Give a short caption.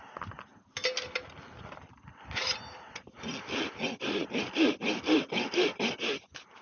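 Flat farrier's rasp filing a horse's hoof.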